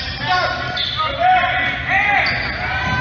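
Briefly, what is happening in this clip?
Sounds of a basketball game in a gymnasium: a basketball bouncing on the hardwood court amid shouting and chatter from players and spectators, echoing in the hall.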